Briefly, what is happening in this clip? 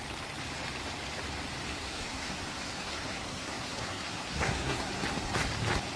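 Steady outdoor background hiss of location ambience.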